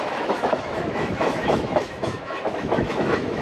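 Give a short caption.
Wheels of a moving suburban electric multiple-unit (EMU) local train clattering over rail joints, with steady running noise of the train at speed.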